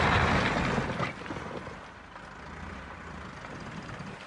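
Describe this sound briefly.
Massey Ferguson 375 tractor's four-cylinder diesel engine working under load as its front loader bucket is driven into a pile of stony gravel, with stones scraping and clattering into the bucket.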